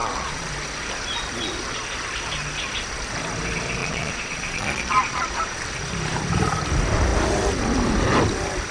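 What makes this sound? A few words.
bear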